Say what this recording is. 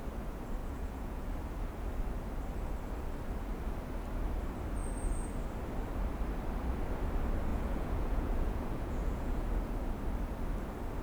Soundscapes > Nature
Redwoods Ambience with Birds and Distant Ocean Waves Crashing
Ambient Environment with birds, insects, and distant ocean waves crashing recorded in the redwoods coast of northern california recorded on a Tascam D-05 field recorder
Environment, Canyon, River